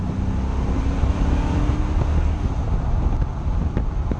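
1970 Plymouth GTX's 440 Six Pack V8 running under way, heard from inside the cabin with wind noise and a deep rumble. The engine note rises for about two seconds, then eases off.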